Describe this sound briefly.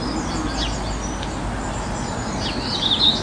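Garden songbirds singing: short, high twittering phrases and chirps come and go all through.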